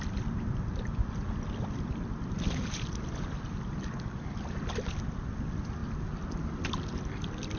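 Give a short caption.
Wind rumbling steadily on a GoPro's microphone, with small waves lapping at the sandy shoreline in short, scattered splashes.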